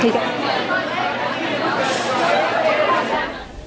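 Indistinct chatter of many voices talking at once, with no single voice standing out. It dies away shortly before the end.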